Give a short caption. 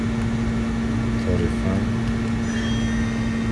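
Mori Seiki MV-40B vertical machining center's spindle running unloaded at about 2,500 RPM: a steady hum with a constant low tone.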